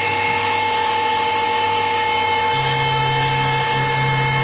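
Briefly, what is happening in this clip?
Milling machine spindle running an end mill through an aluminium block: a steady whine with several fixed high tones over a hiss of cutting noise.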